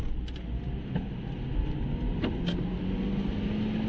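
A car driving on a wet road, heard from inside the cabin: a steady low rumble of engine and tyres, with a few sharp clicks. About halfway through, a steady hum comes in and rises slightly in pitch, as the car picks up speed.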